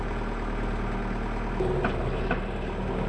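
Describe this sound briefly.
A vehicle engine running steadily at idle.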